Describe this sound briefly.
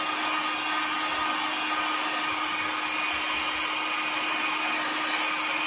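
Electric heat gun running steadily, a continuous blowing hiss of its fan and hot air with faint steady whines.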